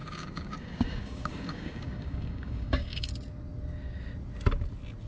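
Light knocks and clicks as a removed HVAC blower motor is handled on concrete, the loudest nearly four and a half seconds in, over a steady low rumble.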